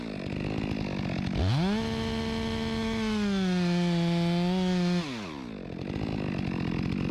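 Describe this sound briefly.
Stihl top-handle two-stroke chainsaw cutting a pine trunk.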